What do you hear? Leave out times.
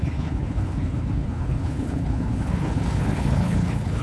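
People talking over the table, with a steady rumble of passing road traffic underneath and a few short clicks.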